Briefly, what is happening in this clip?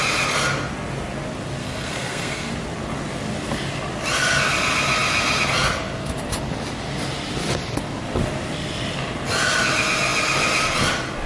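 iRobot Braava Jet mopping robot running across a hard floor.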